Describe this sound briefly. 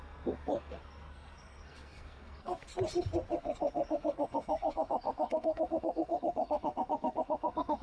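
Snowy owl calls: single short hoots, each rising and falling in pitch, repeated at uneven intervals.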